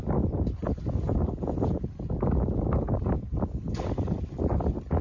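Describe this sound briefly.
Strong wind buffeting the microphone: a loud, gusty rumble that rises and falls without pause.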